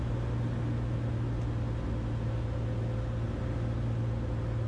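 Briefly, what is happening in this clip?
Cessna 180's six-cylinder Continental O-470 engine and propeller droning steadily in the cockpit during the final approach and landing.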